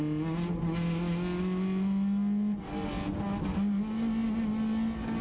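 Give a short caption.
Rally car engine heard from inside the cockpit, driven hard on a special stage.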